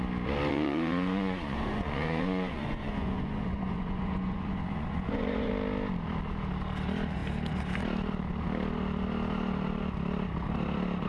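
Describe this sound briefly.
Honda CRF250R's single-cylinder four-stroke engine running under load as the dirt bike is ridden.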